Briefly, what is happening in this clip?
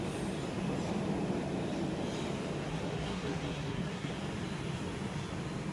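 Inside an R142 subway car running through the tunnel: a steady rumble of steel wheels on rail.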